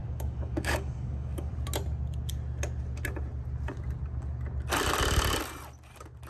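Diesel engine being cranked over by its starter motor, a fast, even churning that does not catch and fire, stopping about five and a half seconds in. A loud hiss comes just before the cranking stops, with scattered clicks throughout.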